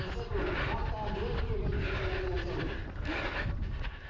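Wind rumbling on the microphone of a running camera, with hard rhythmic breathing about once a second and a distant announcer's voice over stadium loudspeakers.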